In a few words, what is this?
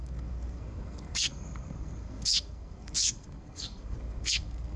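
sparrow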